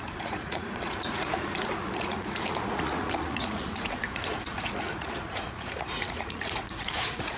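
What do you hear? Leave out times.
Akita dog lapping water from a stainless steel bowl: a long run of quick wet laps and small splashes.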